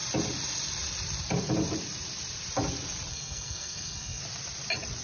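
Hamburger patties sizzling on a gas grill's grates, a steady hiss, with a few short knocks scattered through, the loudest near the end.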